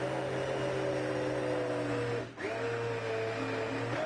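Countertop blender puréeing soaked sunflower seeds with liquid into a thick paste. The motor's pitch drifts slowly down, cuts out briefly about halfway, then comes back and runs on, stepping up a little near the end.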